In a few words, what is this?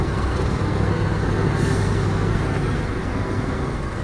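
road traffic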